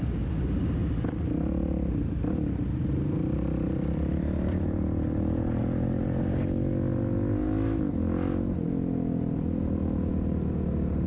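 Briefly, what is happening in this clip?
Suzuki DR-Z400SM supermoto's single-cylinder four-stroke engine running as the bike is ridden in a group of motorcycles, with wind rushing over the microphone. The engine note holds fairly steady.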